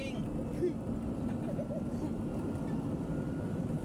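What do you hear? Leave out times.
Steady engine and road rumble of a vehicle driving along a road.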